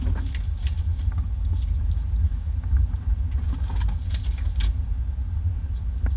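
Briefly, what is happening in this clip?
1991 Isuzu Trooper driving on a rough dirt two-track, heard inside the cab: a steady low rumble from engine and road, with scattered knocks and rattles over the bumps.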